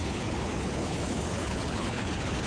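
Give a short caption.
Steady rush of water pouring over a dam's overflow weir and churning below it, with wind buffeting the microphone.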